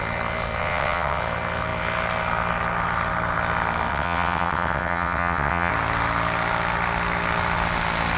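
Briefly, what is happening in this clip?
Paramotor's small engine and propeller running steadily.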